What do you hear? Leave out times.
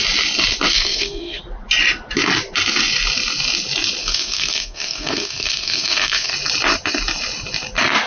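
Arc of a Hukan HK-200 mini inverter stick welder crackling and sizzling as the electrode lays a bead on thick steel.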